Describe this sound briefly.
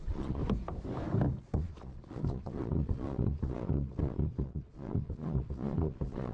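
Kayak being launched from the bank: the hull scraping and bumping against the shore and shifting in shallow water, with many irregular knocks.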